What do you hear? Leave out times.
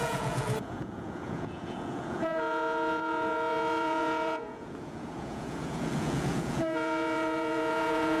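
Indian Railways express train passing at speed: the electric locomotive's air horn sounds three long blasts, the first and last sagging in pitch as they end, over the rumble and rhythmic clickety-clack of the coaches going by.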